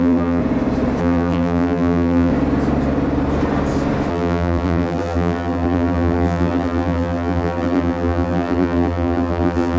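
Leyland Titan double-decker bus running on the road, heard from inside the lower deck: a loud, steady engine and drivetrain drone whose pitch rises slightly as the bus gathers speed, with a few light rattles.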